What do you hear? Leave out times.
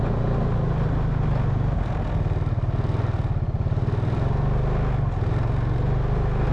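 Honda Rancher ATV's single-cylinder four-stroke engine running steadily under way, its pitch wavering only slightly.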